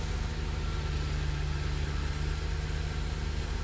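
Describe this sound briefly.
Trackless MT6 tractor's engine and front-mounted snowblower running steadily while throwing snow, the sound slowly fading as the tractor moves off up the road.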